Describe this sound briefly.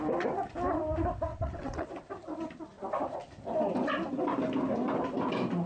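Domestic hens clucking and calling in short, repeated notes.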